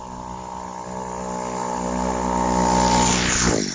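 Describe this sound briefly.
Two-stroke chainsaw engine on a homemade scooter running steadily as it approaches, growing louder.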